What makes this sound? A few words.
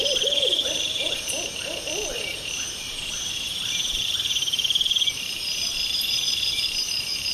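cricket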